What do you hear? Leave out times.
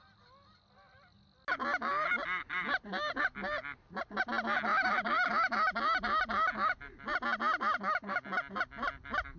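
Canada geese honking.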